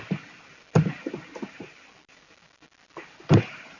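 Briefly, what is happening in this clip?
Computer keyboard keystrokes and mouse clicks: scattered sharp taps, some single and some in short clusters.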